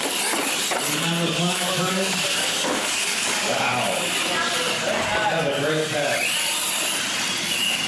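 Several people talking and calling out in a large hall over a steady high hiss. The hiss cuts out shortly before the end.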